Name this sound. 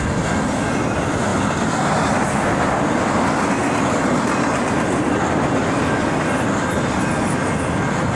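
freight train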